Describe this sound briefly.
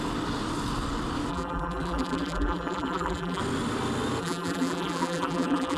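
Claas Jaguar forage harvesters chopping maize at working speed: a steady, loud drone of engine and cutterhead with tones that drift slowly in pitch, mixed with tractor engines running alongside.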